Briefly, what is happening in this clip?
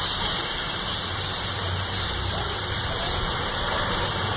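A large flock of birds hidden in the trees calling all at once: a dense, steady, high-pitched chatter with no single voice standing out.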